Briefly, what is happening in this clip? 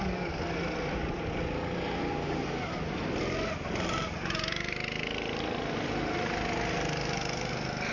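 Small petrol go-kart engines running as two karts race around a track, their pitch rising and falling with the throttle as they lap.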